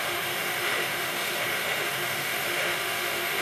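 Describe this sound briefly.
Metal lathe running while a solid-carbide boring bar cuts out the bore of a stainless steel part, a loud steady machine drone.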